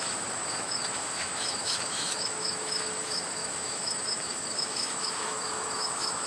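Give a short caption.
Crickets chirping.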